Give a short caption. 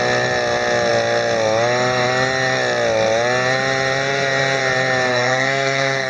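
Gas-powered ice auger idling.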